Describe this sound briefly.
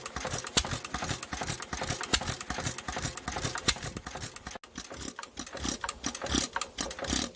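International Harvester Type M 3 HP hit-and-miss engine running with a rapid, even beat, its crankcase breather check valve stuck so that pressure builds up in the crankcase.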